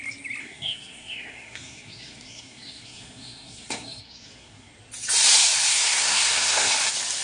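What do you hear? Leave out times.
Chela fish pieces frying in hot oil in a wok.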